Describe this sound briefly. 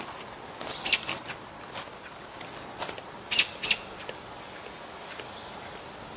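American robin calling.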